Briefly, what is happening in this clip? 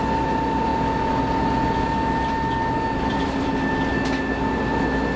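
Inside a 1994 TMC RTS transit bus under way: its Detroit Diesel Series 50 inline-four diesel and Allison VR-731 automatic transmission running steadily.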